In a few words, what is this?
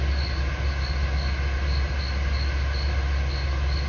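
cricket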